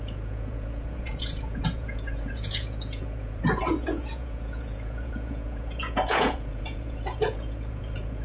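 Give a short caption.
Backhoe loader's diesel engine running with a steady low drone, while scattered knocks and clatters come from the rear bucket digging and dropping soil into a tractor trolley.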